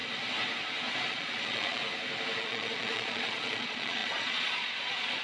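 Sawmill band saw running steadily as a log is pushed through the blade, a continuous loud noise with a steady hum underneath.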